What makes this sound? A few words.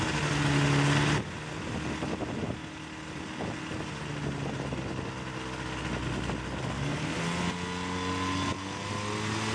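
aircraft engine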